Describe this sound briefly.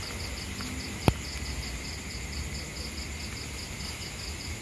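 Insects chirping in a steady, quick pulsed rhythm.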